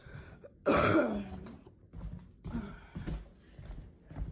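A person clearing their throat once, loudly, about a second in, followed by fainter shuffling sounds.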